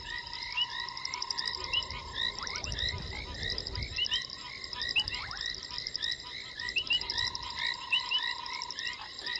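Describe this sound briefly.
Frog chorus at night.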